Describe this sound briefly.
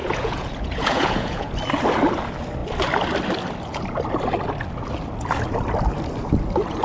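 Water splashing and lapping around a small inflatable packraft, with irregular small knocks and handling noises.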